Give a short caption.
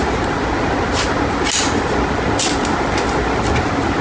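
Bamboo being split with a bamboo-splitting knife: scattered sharp cracks and clicks as the strips part.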